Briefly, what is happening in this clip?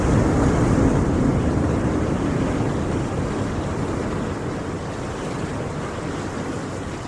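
Ocean surf breaking on a beach.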